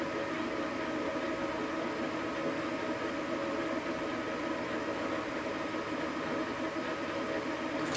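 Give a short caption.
Engine lathe running with a steady machine whine of several held tones while turning a metal workpiece.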